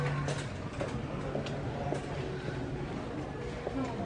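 Background noise of a busy retail store aisle, with faint distant voices and a few light clicks from handling.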